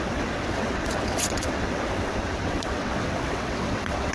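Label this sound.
hammer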